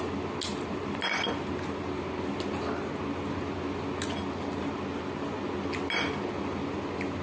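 Stainless steel dishes clinking: a cluster of short metallic clinks about a second in and another about five and a half seconds in.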